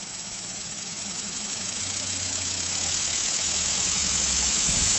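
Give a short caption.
Lego Technic model V8 engine, driven through its cables, clattering as its plastic pistons and crank turn.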